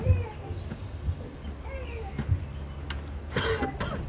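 A single cough near the end over faint distant voices and a steady low hum.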